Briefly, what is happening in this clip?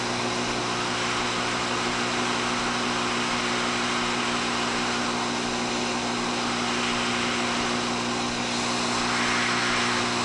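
Hot air rework station blowing hot air from its nozzle.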